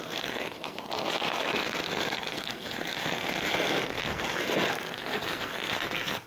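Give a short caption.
Grey plastic courier mailer bag crinkling and rustling as it is torn open and handled, with a couple of short pauses.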